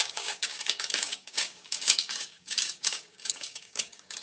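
Scissors snipping through a packet of dark compound chocolate: a quick series of crisp snips, about three a second, with the packet crinkling.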